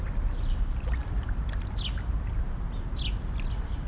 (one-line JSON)
{"title": "Little Paradise on Kastrychnitskaya, Minsk, Belarus - Midsummer paradise in the centre of Minsk", "date": "2016-08-06 15:04:00", "description": "If you are walking on Kastrychnickaya street and are tired of the noise of local cafes, people and urban surroundings, if you want to retire and stay in silence → just go to the iron door near the building #23a, there is a small garden with a fountain, lazy cats, ducks and other resting birds. Enjoy this peace and quiet!", "latitude": "53.89", "longitude": "27.57", "altitude": "200", "timezone": "Europe/Minsk"}